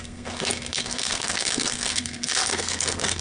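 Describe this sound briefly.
Foil wrapper of a Panini Prizm basketball card pack crinkling and tearing as gloved hands rip it open.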